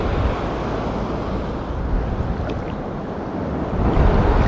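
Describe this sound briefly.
Surf water sloshing and lapping around a wading angler's body, with wind buffeting the microphone; the wash swells and eases a few times.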